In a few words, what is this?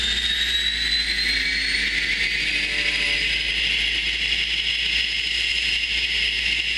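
turboprop engine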